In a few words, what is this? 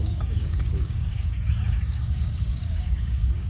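bird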